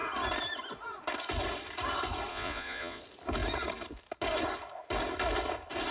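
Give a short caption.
Shootout between mounted riders and shooters in buildings: many rifle and revolver shots in quick succession, with horses whinnying and stamping among them.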